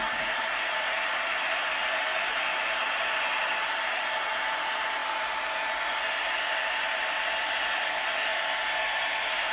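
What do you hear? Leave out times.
Handheld hair dryer running steadily, a rush of air with a constant whine.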